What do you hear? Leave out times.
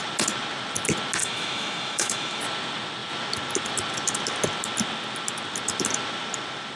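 Typing on a computer keyboard: uneven key clicks at a quick, irregular pace, with a handful of harder, louder strokes among them.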